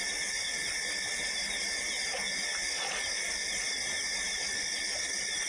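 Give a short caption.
Steady high-pitched hissing whine at several pitches at once, unchanging in level.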